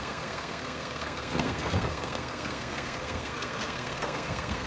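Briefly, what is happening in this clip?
Diesel engine of a Crane Carrier garbage truck running while its automated side-loader arm lifts and empties a recycling cart.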